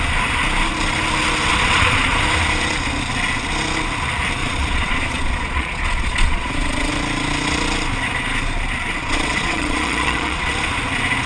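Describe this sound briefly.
Enduro motorcycle engine running under way on a gravel track, with wind noise on the helmet-mounted microphone.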